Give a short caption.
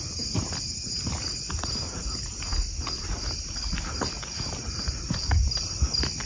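Insects chirping in a steady, pulsing high trill, with scattered soft thumps and a few sharp clicks of footsteps underneath.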